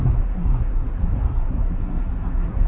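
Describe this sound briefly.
A car driving at about 20 mph, heard from inside the cabin: a steady low rumble of tyres on the road and the engine.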